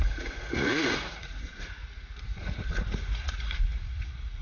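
Dirt bike engine running low, with one brief throttle blip about a second in that rises and falls in pitch.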